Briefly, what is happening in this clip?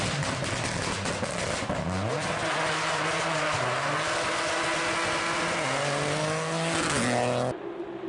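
Rally cars at racing speed on a special stage. First a rally car accelerates hard through the gears with heavy tyre and road noise.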